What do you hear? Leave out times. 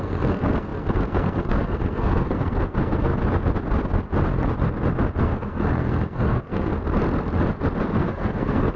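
Motorcycle riding noise: the bike's engine and tyre noise under wind buffeting the action camera's microphone, a steady, dense rush that flutters rapidly.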